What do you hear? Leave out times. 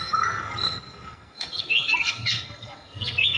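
Small birds chirping and tweeting in quick, repeated calls over a faint background hush.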